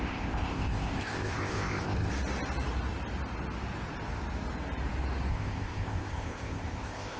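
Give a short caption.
Road traffic at a junction: cars and lorries passing in a steady low rumble.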